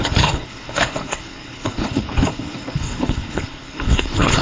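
Small plastic toy figures handled and tapped on a hard surface: scattered light clicks and knocks, with a quick cluster of them near the end.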